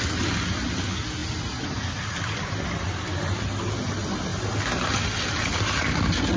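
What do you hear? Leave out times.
Tyco slot cars and an HO-scale train running on the track: a steady whir of small electric motors and wheels on the rails.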